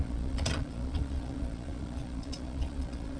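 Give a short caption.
A few faint, irregularly spaced clicks from a disc detainer pick working the discs inside a Solex R40 disc detainer lock, over near silence with a faint steady hum.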